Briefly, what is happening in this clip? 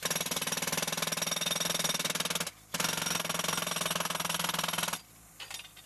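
Pneumatic breaker (air-powered jackhammer) hammering into a concrete pile head, breaking the concrete away down to its steel reinforcing bars.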